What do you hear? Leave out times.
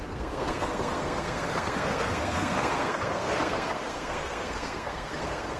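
Sea waves washing and breaking against a rocky shoreline, mixed with wind on the microphone.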